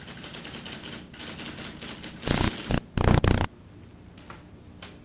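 Rapid typing on a typewriter, a quick run of key strikes, then a few loud clattering strokes around two and a half seconds in before it settles to a couple of faint clicks.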